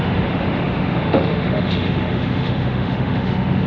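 Forklift engine running steadily at idle, a constant low hum.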